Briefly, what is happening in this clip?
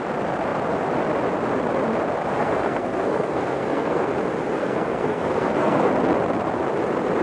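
Loud, steady rush of wind over the microphone from the airflow of a wingsuit in flight, swelling and easing a little in strength.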